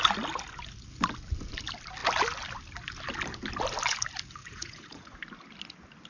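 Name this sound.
kayak paddle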